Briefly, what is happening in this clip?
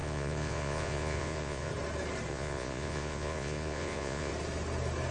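An engine idling steadily, a low hum that swells and fades slightly in strength.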